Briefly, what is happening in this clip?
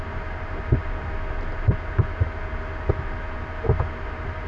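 About ten dull, irregular taps of a computer keyboard and mouse being clicked, over a steady faint hum.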